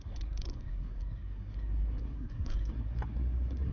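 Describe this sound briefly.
Cabin sound of a Citroën BX 14 RE driving in city traffic.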